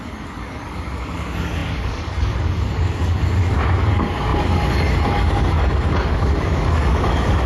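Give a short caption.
Hiroden 5100-series Green Mover Max low-floor tram approaching on street track and passing close by.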